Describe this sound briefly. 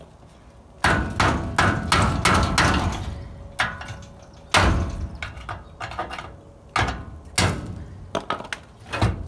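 Hammer blows on the steel pressed front bumper of a 1958 VW bus, knocking it loose: a single blow.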